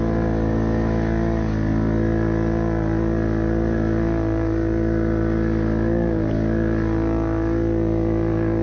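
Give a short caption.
Can-Am Outlander ATV engine running while riding on snow.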